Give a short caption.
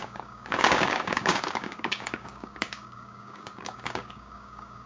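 Sealed plastic bag of Takis tortilla chips crinkling as it is picked up and turned over in the hands, in bursts with short pauses between.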